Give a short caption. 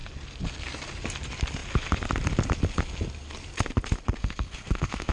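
Downhill mountain bike jolting over a rough dirt trail.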